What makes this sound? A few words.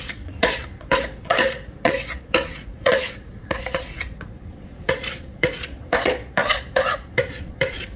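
spoon and bowl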